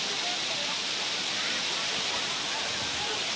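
Water cascading over a stone dam weir, a steady rushing roar, with faint voices of bathers here and there.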